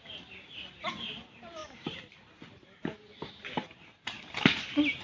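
Birds chirping repeatedly, with faint voices of people talking, and a single sharp knock near the end.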